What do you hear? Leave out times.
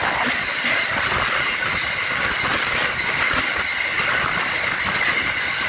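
Freight wagons of a mineral train rolling past, wheels clicking over rail joints with a faint steady high wheel squeal.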